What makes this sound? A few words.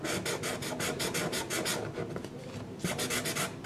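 pen on paper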